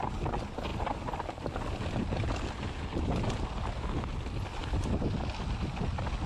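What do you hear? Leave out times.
Mountain bike (Mondraker Foxy) descending a rocky, needle-covered trail: wind rushing over the camera microphone, tyres rolling over rocks and pine needles, and many quick clicks and rattles from the bike over the bumps.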